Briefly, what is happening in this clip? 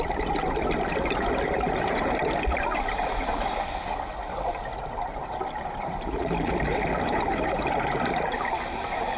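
Scuba regulator breathing underwater: a hissing inhale through the regulator.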